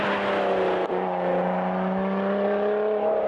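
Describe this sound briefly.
Lotus Exige 410 Sport's supercharged 3.5-litre V6 driven hard, its note climbing under acceleration and dropping back several times with gear changes and lifts.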